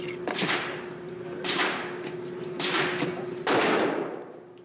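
Four pistol shots from a .40 S&W Glock 23 Gen4, about a second apart, the last the loudest, each ringing on in the indoor range. A steady hum runs underneath.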